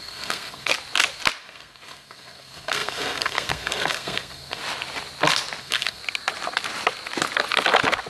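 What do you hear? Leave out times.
Logs and branches being handled and dropped into place for a shelter wall, with footsteps in dry leaf litter: a series of sharp wooden knocks and thuds.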